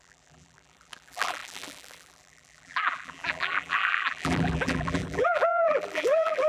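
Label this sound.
people yelling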